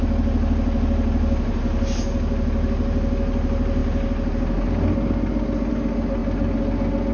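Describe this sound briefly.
Fire engine's diesel engine running steadily as the truck pulls away and drives off, with three short hisses of air from its air brakes.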